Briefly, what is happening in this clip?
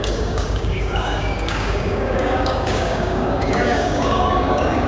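Badminton rackets striking a shuttlecock in an indoor hall: a few sharp, separate clicks.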